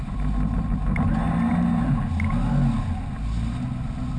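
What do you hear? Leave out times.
Personal watercraft (jet ski) engine running at speed with rushing spray.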